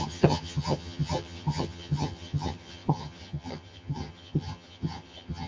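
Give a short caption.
A CBN sharpening stone on the guide rod of a KosiM knife sharpener is stroked back and forth along the edge of a clamped VG-10 steel knife.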